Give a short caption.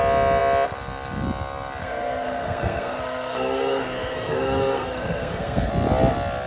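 A small engine running with a buzzing tone.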